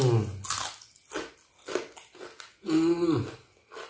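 Crunching bites and chewing of a crisp rempeyek (fried peanut cracker), in a run of short crackly crunches. Two short voiced hums break in, one at the start and one about three seconds in.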